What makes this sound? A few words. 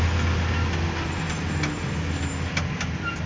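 vehicle engine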